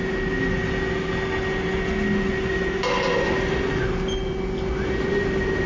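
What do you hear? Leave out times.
Haas SL-40 CNC lathe's turret slide moving under power as its axes are jogged.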